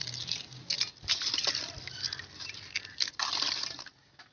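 Boiled eggs being cracked and peeled by hand over an aluminium bowl: quick crackling of shell and small clicks of shell pieces dropping into the bowl, with some wet splashing from water in it. The crackling thins out and goes quieter about three and a half seconds in.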